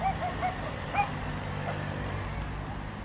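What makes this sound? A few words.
dog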